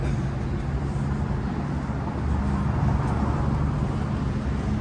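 Steady low mechanical drone of city background noise, a little weaker for a couple of seconds before returning.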